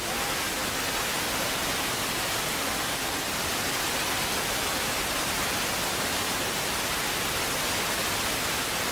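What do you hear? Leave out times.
Steady, loud static-like hiss.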